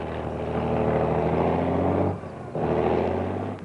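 Steady drone of heavy engines, one pitch held throughout, that drops away briefly about two and a half seconds in and then comes back.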